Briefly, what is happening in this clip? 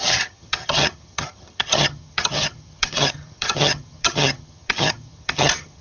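Flat hand file rasping back and forth across the rusted top plate of an antique lighter, one scrape per stroke.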